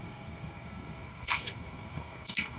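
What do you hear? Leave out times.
Sharp clicks of a computer mouse and keyboard.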